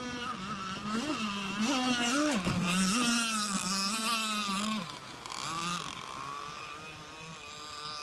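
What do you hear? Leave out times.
Zenoah 260 two-stroke gas engine of an RC deep-vee boat running at speed, its pitch wavering as it works through the chop.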